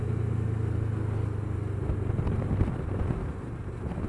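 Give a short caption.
Kawasaki Versys 650's parallel-twin engine running at a steady cruise, with wind rushing over the microphone.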